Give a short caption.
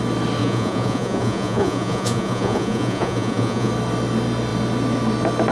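Steady low electrical hum with a faint hiss.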